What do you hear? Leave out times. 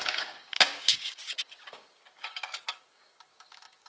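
John Deere snowblower's small engine being pull-started by its recoil starter.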